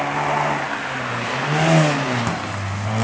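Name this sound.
race car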